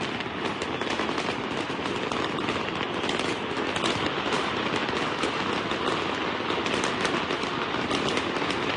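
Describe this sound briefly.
Many fireworks and firecrackers going off at once, a dense unbroken crackle of rapid pops with no pause.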